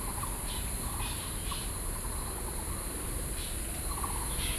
Birds singing, Binaural recordings, Sony PCM D50 + Soundman OKM II